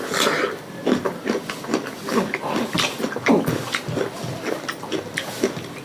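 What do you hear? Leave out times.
Eating sounds of several people eating rice and fish curry by hand from steel plates.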